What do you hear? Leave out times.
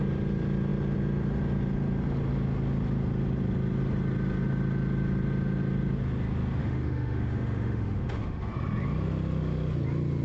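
Honda Shadow Spirit VT750's V-twin engine running steadily under way.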